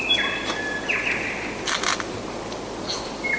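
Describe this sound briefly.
A bird singing two phrases, each a quick run of clear notes stepping down in pitch, over a steady outdoor hiss.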